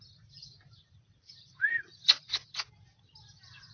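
A small bird chirping: a short arching note about two seconds in, then three sharp chirps in quick succession, with fainter chirping around them.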